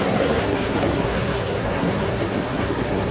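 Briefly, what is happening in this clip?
Steady rush of running water with a low steady hum underneath.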